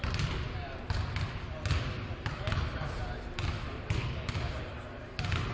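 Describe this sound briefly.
Several basketballs being dribbled at once on a hardwood gym floor, the bounces overlapping in an irregular patter that echoes around the hall, with voices chattering in the background.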